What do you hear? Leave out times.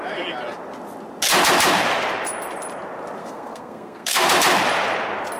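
Browning Automatic Rifle firing short bursts on its slow rate of fire.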